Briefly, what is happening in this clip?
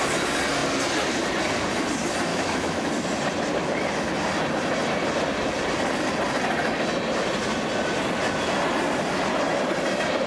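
Canadian National freight cars rolling past at speed, a steady, loud rumble and rattle of steel wheels on the rails.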